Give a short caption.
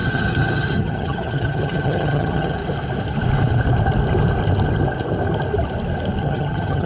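Scuba regulator breathing heard underwater through the camera housing.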